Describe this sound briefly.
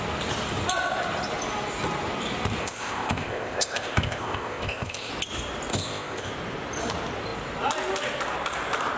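Basketball bouncing on an indoor court during play, with players' short indistinct shouts and calls throughout, in a large hall.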